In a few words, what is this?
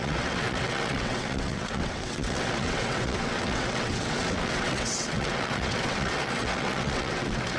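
rain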